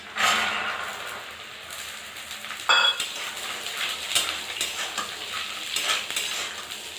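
Green peas tipped into a hot kadhai of oil and fried onions, with a burst of sizzling under half a second in. There is a ringing metal clang about two and a half seconds in, then a spatula scrapes and stirs the peas against the pan while they sizzle.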